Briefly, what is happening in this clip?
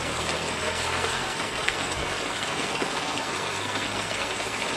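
Heavy rain falling steadily on pavement, with streams of water pouring down from above and splashing.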